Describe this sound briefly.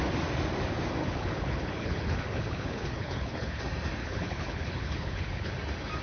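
CN mixed freight train of tank cars, an autorack and boxcars rolling past close by, with a steady sound of steel wheels running on the rails.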